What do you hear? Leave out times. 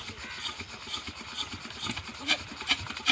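16 hp Peter single-cylinder diesel engine being started.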